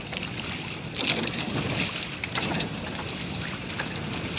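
Water rushing along the hull of a Prindle 16 catamaran under sail, with wind buffeting the microphone mounted close to the water; a few sharper splashes of water slapping the hull.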